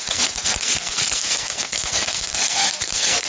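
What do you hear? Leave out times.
Several hand-held fireworks fountains on long poles spraying sparks, a continuous dense crackling hiss.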